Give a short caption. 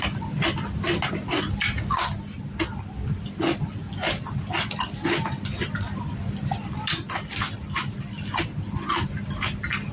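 Close-miked eating: wet chewing, lip smacks and sharp mouth clicks at irregular intervals as a person eats rice and fried milkfish by hand.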